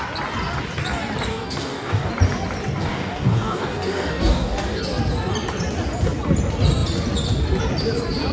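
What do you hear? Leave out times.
Many voices chattering in a school gymnasium, with sneakers squeaking on the hardwood court and a few thuds of a basketball bouncing.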